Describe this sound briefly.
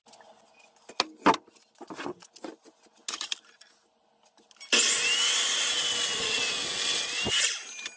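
Scattered knocks, clicks and rubs of tools and wood being handled.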